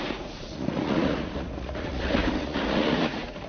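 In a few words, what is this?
skiing on snow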